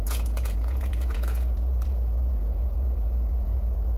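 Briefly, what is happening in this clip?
A steady low background hum.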